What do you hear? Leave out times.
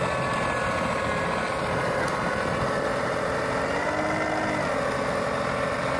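Motor of a 3D-printed mini snow blower on a radio-controlled snowcat running steadily, a whine whose pitch dips briefly a few times as it throws snow.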